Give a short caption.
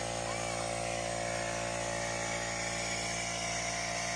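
A small, inexpensive air compressor running steadily with an even motor hum and a high hiss of air, powering a pneumatic fluid extractor that is drawing engine oil up through the dipstick tube.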